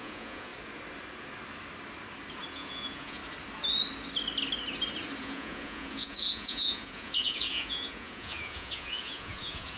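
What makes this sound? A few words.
bird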